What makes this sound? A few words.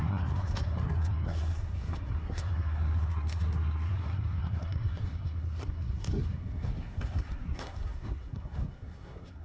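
footsteps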